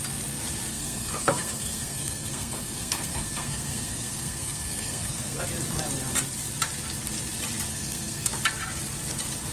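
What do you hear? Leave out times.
Meat and vegetables sizzling steadily on a steel flat-top griddle.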